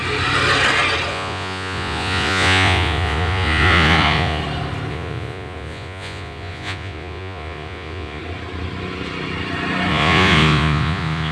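A truck running along a road, heard from inside the cab: a steady low engine drone under road and tyre noise that swells louder three times.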